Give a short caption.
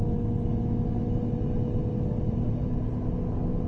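MAN Lion's City CNG city bus heard from inside the cabin while under way: its natural-gas engine and ZF automatic driveline make a steady drone with held tones over road rumble.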